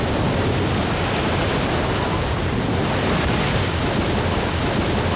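Steady wash of ocean surf and rushing seawater, a flood of water coming ashore.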